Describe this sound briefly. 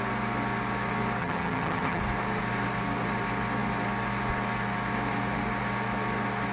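Steady electrical mains hum with a layer of hiss, from the CRT monitor and CCTV equipment being filmed, unchanging throughout.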